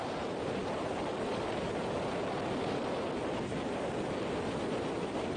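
Rough sea surf breaking and washing onto the shore, a steady rushing noise, with wind blowing across the microphone.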